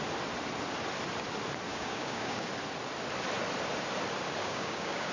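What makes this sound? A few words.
river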